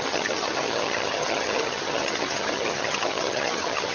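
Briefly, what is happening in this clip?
Steady rain falling: an even hiss with many individual drop hits ticking out of it.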